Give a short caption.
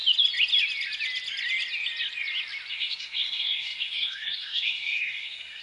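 Many small birds chirping and twittering together, a continuous stream of short overlapping high calls.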